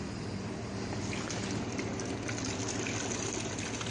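Freshly carbonated water splashing and fizzing in a plastic bottle just filled from a bar tap, over the steady hum of the carbonator's chiller and pumps.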